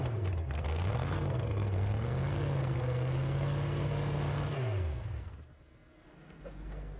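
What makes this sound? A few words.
car engine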